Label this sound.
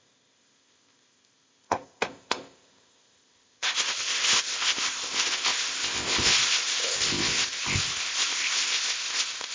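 hammer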